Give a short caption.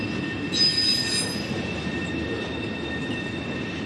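Freight cars of a mixed freight train rolling past: a steady rumble of steel wheels on the rail, with high-pitched wheel squeals that come and go several times.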